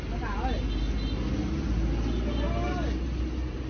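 Steady low rumble of motor traffic or a vehicle engine, heaviest in the middle, with faint voices in the background.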